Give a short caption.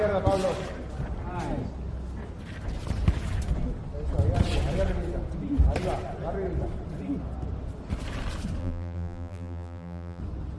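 Ringside sound of a live boxing bout.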